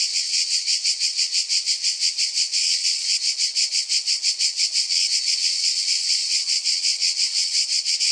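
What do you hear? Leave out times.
A cicada singing at close range: a loud, high-pitched buzz made of rapid, even pulses that runs on without a break.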